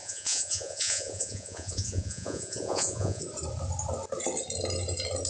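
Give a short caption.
A metal spoon scraping and clinking against a stainless steel kadai while garlic, shallots and chillies are stirred. It makes a run of irregular sharp clicks and scrapes.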